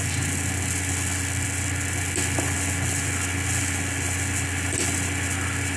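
Steady low hum and hiss of room tone, with two light computer-mouse clicks about two and a half seconds apart.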